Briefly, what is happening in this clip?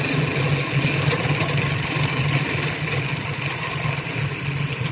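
Wood lathe running with a steady motor hum while a tool or abrasive works the spinning wood, with a rasping noise over the hum.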